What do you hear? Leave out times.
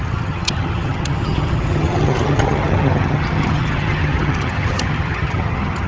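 A welcome mat burning on a charred tree stump: the flames give a steady rushing noise with a low, uneven rumble, dotted with scattered sharp crackles and pops.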